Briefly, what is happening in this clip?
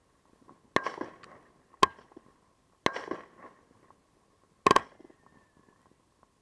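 Consumer fireworks firing close by.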